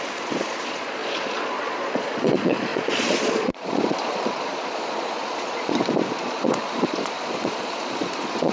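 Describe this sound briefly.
Wind noise on the microphone and water lapping against a kayak's hull, steady throughout.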